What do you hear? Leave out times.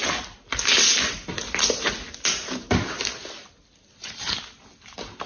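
Pink slime being squeezed, stretched and poked by hand, making irregular wet squelches, clicks and small pops.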